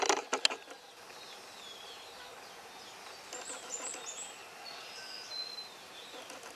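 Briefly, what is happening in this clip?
Birds chirping and calling over a steady outdoor hiss.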